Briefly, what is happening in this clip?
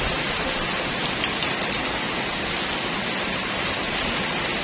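Pouring rain falling on brick paving and parked cars: a dense, steady hiss without a break.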